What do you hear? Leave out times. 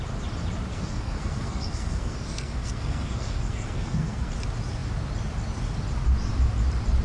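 Outdoor forest ambience.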